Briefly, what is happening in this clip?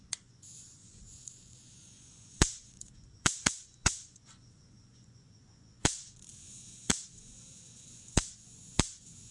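Electric mosquito racquet's charged mesh arcing to a pencil's graphite lead: a string of sharp spark snaps at irregular intervals, with stretches of high sizzling crackle while the tip rests on the wires.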